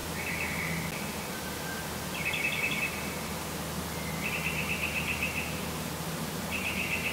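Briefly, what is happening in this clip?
A bird singing.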